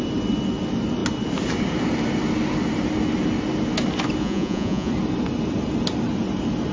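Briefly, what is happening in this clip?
Airliner cabin noise in flight: a steady low rumble heard from inside the cabin, with a faint high steady whine and a few faint clicks scattered through.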